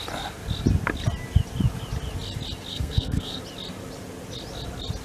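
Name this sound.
insect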